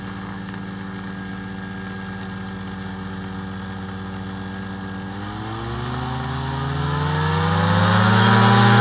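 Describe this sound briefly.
Stratus IIB microlight's engine and propeller idling steadily.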